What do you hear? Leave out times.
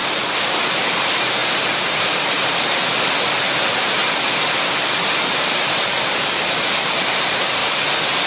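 Heavy monsoon rain pouring down steadily on a flooded courtyard, an even, unbroken hiss of rain on standing water.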